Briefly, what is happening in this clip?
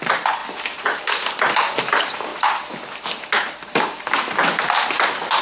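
Table tennis doubles rally.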